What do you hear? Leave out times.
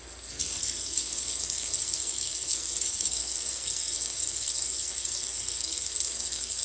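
Water running from a tap.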